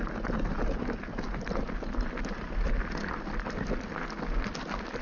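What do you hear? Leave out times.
Mountain bike riding over a rough dirt and gravel trail: a steady rush of tyre and trail noise with frequent sharp clicks and rattles from the bike.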